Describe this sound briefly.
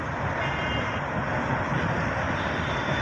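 Passenger train running at speed, heard from an open door: a steady rumble and rattle of wheels on the rails.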